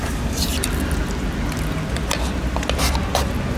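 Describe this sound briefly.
Scattered clinks and knocks of a metal food tin and dishes being handled, some ringing briefly, over a steady low rumble.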